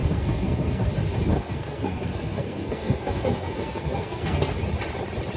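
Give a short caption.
Passenger train running along the track: a steady rumble with wheel clatter over the rail joints.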